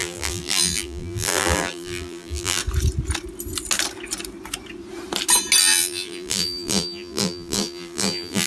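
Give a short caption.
Hammer blows breaking apart the plastic housings of TV deflection yokes to free their copper windings.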